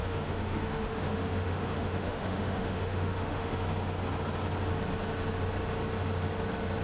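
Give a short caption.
Sealine SC29 motor cruiser under way at speed: engine running steadily with a constant hum, mixed with rushing water and wind noise, heard from inside at the helm.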